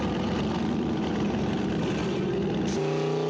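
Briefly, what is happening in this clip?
Drag-racing cars accelerating hard down the strip at full throttle, the engine pitch climbing and dropping again and again with gear changes, with a few abrupt jumps from one run to the next.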